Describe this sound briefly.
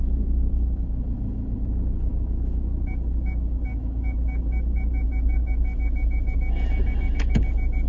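Car cabin noise from inside a moving car: a steady low rumble of engine and road.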